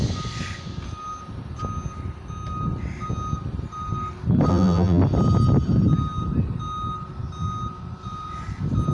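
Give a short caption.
Hyster forklift reversing.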